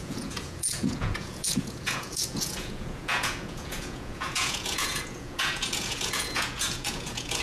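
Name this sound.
coins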